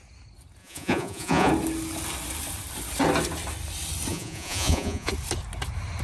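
Knocks and clunks of loose excavator parts, a yellow steel cover panel among them, being handled and set down on grass. There are several separate knocks, the loudest just under one and a half seconds in, with rustling between them.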